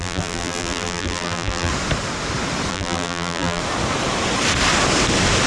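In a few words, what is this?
ocean surf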